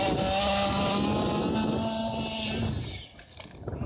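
Small two-stroke petrol engine of a Losi DBXL 1/5-scale RC buggy held at high revs, a steady high note, then backing off sharply about three seconds in before picking up again near the end.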